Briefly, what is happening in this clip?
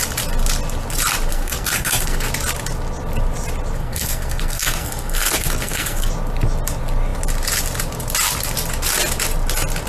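Foil trading-card pack wrappers being torn open and crinkled.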